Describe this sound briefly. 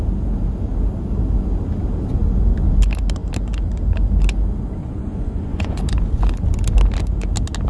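Steady low rumble of a car driving along a rough asphalt road, the engine and tyre noise heard from inside the cabin.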